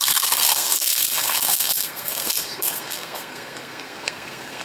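Crisp sheet of roasted seaweed (gim) being bitten and chewed: a dense run of dry crackling crunches, loudest in the first second and dying away after about three seconds into a few scattered clicks.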